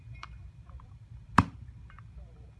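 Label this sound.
machete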